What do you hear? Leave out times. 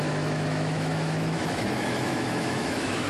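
V8 car engine heard from inside the cabin, running steadily.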